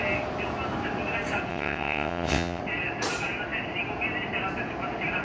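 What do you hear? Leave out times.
Toei 5500-series subway train starting away from a station.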